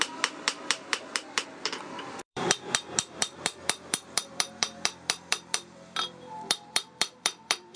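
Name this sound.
hammer on anvil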